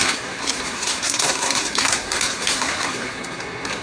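Scissors snipping open a vacuum-sealed plastic bag of frozen links: a run of small irregular clicks and crinkles of plastic.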